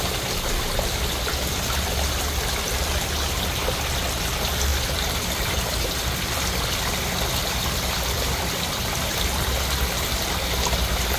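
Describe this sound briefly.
Small rock waterfall trickling and splashing steadily into a garden koi pond.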